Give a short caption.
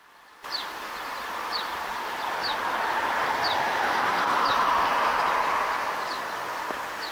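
Outdoor ambience of wind rustling through grass and trees, swelling and easing in gusts.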